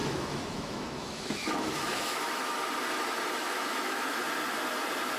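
Airbus A380 vacuum toilet system flushing: a loud, steady rush of air and waste being sucked through the long vacuum pipe toward the waste tank, with a faint whistle in it. The sound shifts from a lower rumble to a higher rush about one and a half seconds in.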